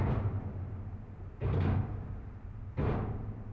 Namur, Belgique - The viaduct
This viaduct is one of the more important road equipment in all Belgium. It's an enormous metallic viaduct on an highway crossing the Mass / Meuse river.
This recording is made just below the expansion joint. Trucks make enormous impact, absorbed by special rubber piles. Feeling of this place is extremely violent.
Belgium, 19 April 2016, 07:30